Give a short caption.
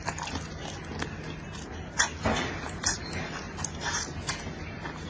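Close-miked mouth sounds of chewing braised pig's trotter.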